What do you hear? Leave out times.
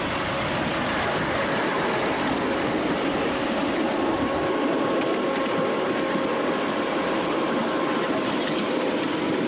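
Miniature railway train running along the track, heard from a passenger carriage: a continuous rumble and rattle of the wheels on the rails, with a steady high whine through much of it.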